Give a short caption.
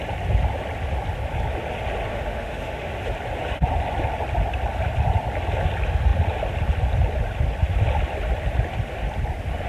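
Small surf washing steadily onto a sandy beach.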